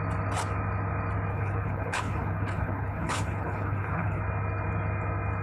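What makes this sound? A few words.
hum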